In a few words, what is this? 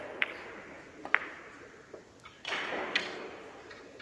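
billiard balls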